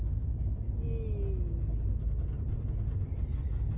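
Steady low rumble of a passenger train coach running along the track, heard from inside the carriage.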